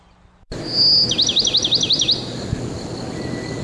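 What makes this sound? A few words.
bird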